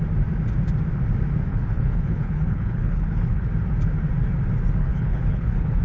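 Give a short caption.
Road noise heard inside a car cruising at highway speed.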